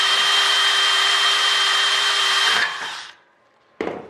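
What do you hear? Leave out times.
Cordless drill drilling a rivet hole through an aluminium aircraft rib and spar.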